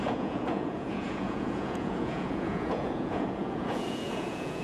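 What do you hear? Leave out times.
Ten-car Alstom R160 subway train pulling into the station and slowing along the platform: a steady rumble of wheels on rail with clicking over the joints, and a low motor whine falling in pitch as it slows.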